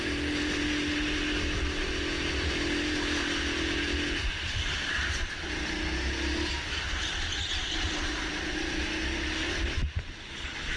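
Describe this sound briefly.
Go-kart running hard around an indoor track, its pitch rising and falling with speed through the corners, with wind buffeting the onboard microphone.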